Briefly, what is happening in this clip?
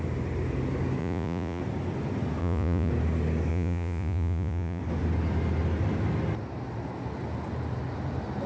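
City bus engines running and pulling away along a busy avenue, over steady road traffic noise from passing cars and buses.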